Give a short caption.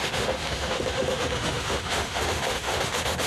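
A soft-bristled brush scrubbing foamy lather over a black leather loafer: a steady wet, scratchy rubbing made of many short quick strokes.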